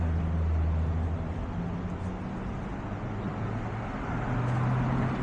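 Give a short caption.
Street traffic: vehicles passing one after another over a steady road noise, with engine hum swelling and fading several times.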